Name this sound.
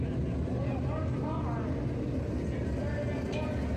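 race car engine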